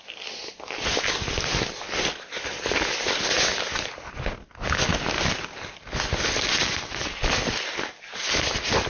me playing with and unzipping a woven nylon bag(at least i think its nylon). i unzip and zip the bag a few times in this sound. this was recorded at my desk.